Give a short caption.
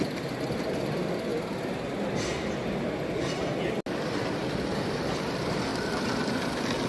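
A small live-steam garden-railway locomotive running along its track, heard over the steady chatter of a busy exhibition-hall crowd.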